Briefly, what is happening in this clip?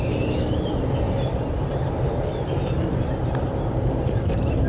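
Steady low rumble of a long freight train's cars rolling slowly away, with small birds chirping and whistling faintly over it.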